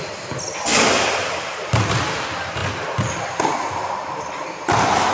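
Tennis rally: a ball struck by racquets and bouncing on a wooden sports-hall floor, a sharp knock roughly every second, each echoing in the large hall.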